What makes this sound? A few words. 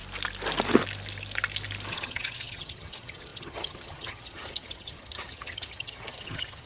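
water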